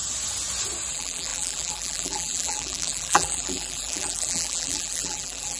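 Onions, chicken and green capsicum frying in butter in a nonstick pan, a steady sizzle on lowered heat, stirred with a wooden spatula that scrapes and knocks against the pan, with a sharp knock about three seconds in.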